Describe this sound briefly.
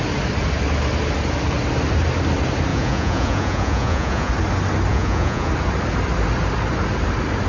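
Steady road traffic noise, a continuous rumble of passing vehicles.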